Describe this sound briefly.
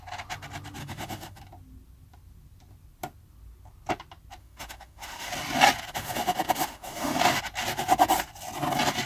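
Pencil scratching on paper as a plastic spiral-art gear is rolled around its toothed plastic ring, with a quick run of small scrapes and clicks.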